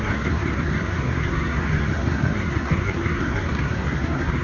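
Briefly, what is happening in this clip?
GM 6.5 L turbo-diesel V8 running steadily at idle, heard close up in the open engine bay, with its belt-driven accessories turning.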